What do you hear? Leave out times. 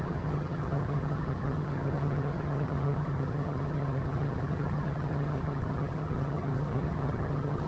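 Steady, loud rumble of a vehicle on the move, road and engine noise that holds even throughout, heaviest in the low end.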